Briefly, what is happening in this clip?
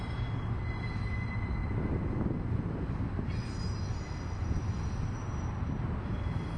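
Union Pacific freight train of container cars rolling past close by, a steady loud rumble and clatter of wheels on rail.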